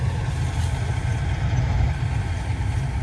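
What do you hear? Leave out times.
Diesel farm tractor engine running steadily, heard from the driver's seat, a constant low rumble.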